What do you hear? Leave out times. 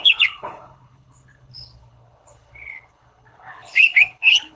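Caged leafbird (cucak ijo mini) singing vigorously in bursts of quick, varied chirps and sliding whistles.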